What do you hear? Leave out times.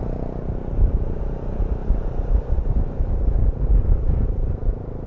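Suzuki V-Strom motorcycle on the move: heavy wind rumble over the engine note.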